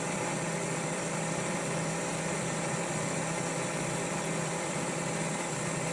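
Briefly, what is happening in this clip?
Harvest Right freeze dryer's oil-free vacuum pump running loud and steady with a low hum and a hiss, during its post-cycle venting run.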